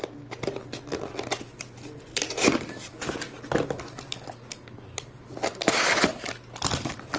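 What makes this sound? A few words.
cardboard box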